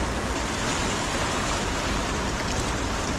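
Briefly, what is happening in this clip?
Steady rush of the Beas River's shallow water running over rocks around an inflatable raft.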